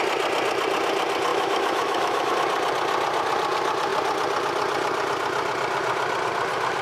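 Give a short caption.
Vintage farm tractor's engine running steadily as it drives slowly past close by, with a knocking beat.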